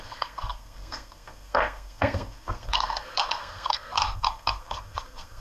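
Small metallic clicks and taps as a rebuilt CLT V3 dripping atomizer is picked up and screwed onto a black resistance tester for an ohm check. Two louder knocks come about one and a half seconds in, then a quick run of light clicks.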